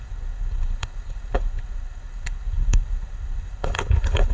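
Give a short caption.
LEGO bricks handled and pressed together by hand: scattered small plastic clicks and snaps.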